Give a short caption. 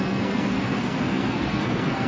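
R142 subway train rolling into an underground station along the platform, its steel wheels running loudly on the rails with a steady low hum, easing off a little as it slows.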